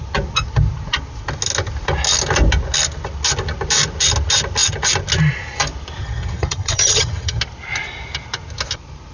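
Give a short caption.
Hand ratchet wrench clicking in short irregular runs as a loose 11 mm bolt is tightened.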